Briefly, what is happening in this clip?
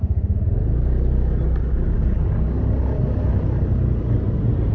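Steady low rumble of engine and road noise from a vehicle riding through city traffic.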